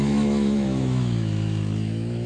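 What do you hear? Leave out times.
ATV engine running and being revved up and down.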